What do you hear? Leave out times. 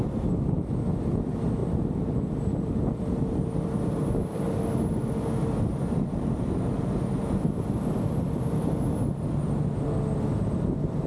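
Steady rumble of a car driving along a road, with tyre and wind noise. A faint high whine drifts up and down in pitch throughout.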